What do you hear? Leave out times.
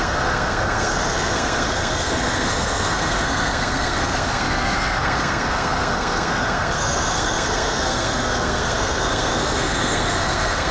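Onboard sound of a Traxxas Slash 2WD RC truck at speed: a high electric-motor and gear whine climbs in pitch several times as it accelerates and breaks off when the throttle is released. Under it runs a steady rush of wind and tyres on the wet track.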